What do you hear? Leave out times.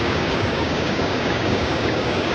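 Swollen, muddy river in flood rushing past: a steady, dense rush of water noise that never lets up.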